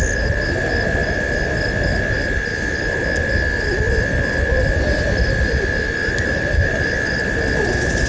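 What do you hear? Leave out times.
Night insect chorus: a steady high-pitched cricket trill.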